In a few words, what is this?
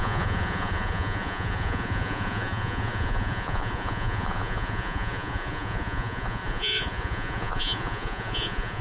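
motorcycle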